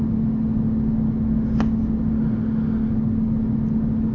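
A steady low hum over faint rumbling background noise, with a single faint click about two seconds in.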